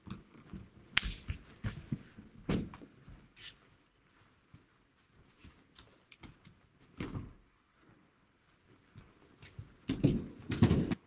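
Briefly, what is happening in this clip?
Aikido throws on training mats: bodies thudding onto the mats in breakfalls, with bare feet stamping and shuffling and gi and hakama cloth swishing between them.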